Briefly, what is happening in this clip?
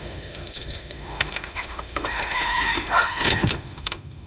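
A Nissan Gloria's engine idles with a steady low hum.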